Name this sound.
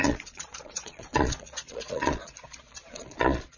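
pig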